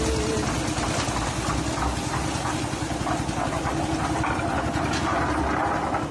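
Portable drum concrete mixer's engine running steadily while the drum is tipped to empty out wet concrete, with irregular rattling and scraping coming in over it in the second half.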